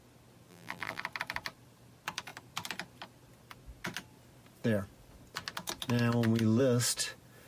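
Keys clicking on an Apple IIe keyboard, typed in quick runs as a command is entered, with a few more keystrokes a little later. A man's voice speaks briefly between and after the later keystrokes.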